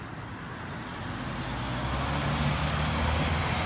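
A motor vehicle driving past on the street, its engine and tyre noise growing louder to a peak about three seconds in, then fading.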